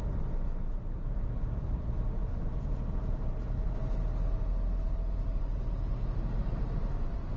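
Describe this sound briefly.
Steady low rumble of a moving car: road, engine and wind noise.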